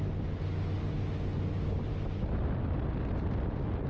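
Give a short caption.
Motorboat engine running steadily while towing, with wind buffeting the microphone and water rushing.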